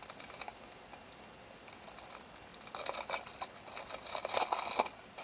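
Plastic packaging of a rolled diamond painting kit crinkling and rustling as it is handled. Faint at first, it becomes louder and crackly from about halfway through.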